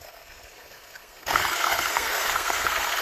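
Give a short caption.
Running water, a steady rushing with no distinct events.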